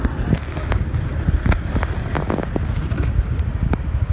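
Low steady rumble of a Honda motor scooter and street traffic, broken by a quick run of sharp clicks and knocks, thickest around the middle.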